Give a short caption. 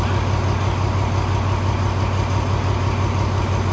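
Diesel-electric locomotive engine idling with a steady, deep, even throb.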